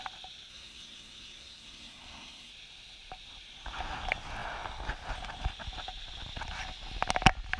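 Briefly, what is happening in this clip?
A small mountain creek cascade rushing steadily, with loud close rustling, scraping and knocking from handling near the microphone.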